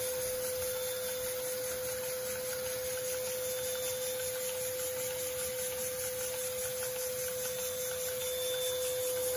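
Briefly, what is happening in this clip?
Lego vacuum-engine-powered ball-contraption module running under test: a steady mechanical hum with one constant tone and a hiss from its vacuum drive.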